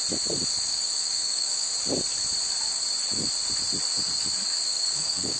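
Steady high-pitched chirring of a chorus of evening insects, unbroken throughout, with a few soft low thuds scattered through it.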